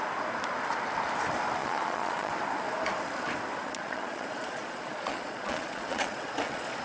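Flexity Outlook streetcar rolling slowly around a curve of track, a steady running noise with several sharp clicks from the wheels on the rails in the second half.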